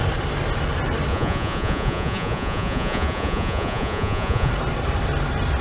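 Ram 3500 dually pickup's 6.7-litre Cummins diesel running at low speed as the truck reverses slowly; a steady low rumble.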